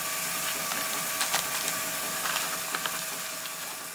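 Steady room hum and hiss with a few light clicks and taps from hands handling a thin glass tube on a table. The sound fades out near the end.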